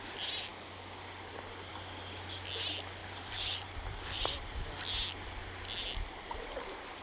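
Fly line being pulled by hand in six short strokes, each a brief high zip, with a pause after the first.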